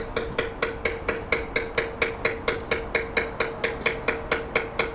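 Rapid, even hammer blows on metal, about four or five a second, each one ringing with a clear pitch.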